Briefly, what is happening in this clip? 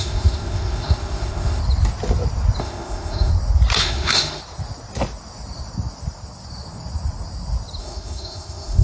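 Small metal clicks from a Savage A22 semi-automatic .22 rimfire rifle being handled and its magazine changed, over steady insect chirping.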